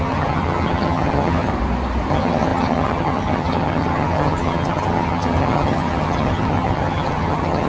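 A cat chewing and licking canned tuna, heard as faint scattered small clicks over a steady low outdoor rumble.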